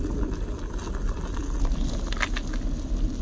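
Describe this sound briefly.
Camp stove burner running under water at a boil: a steady rushing hiss over a low rumble, with a few light clicks.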